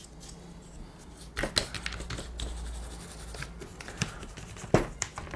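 Small stiff brush scrubbing dried mud off an RC buggy chassis: quick, irregular scratchy strokes, a little louder about one and a half seconds in and again near the end.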